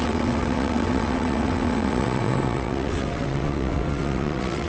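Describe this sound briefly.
Class 197 diesel multiple unit's underfloor engine and transmission, heard from inside the carriage as the train pulls away from a station: a steady drone.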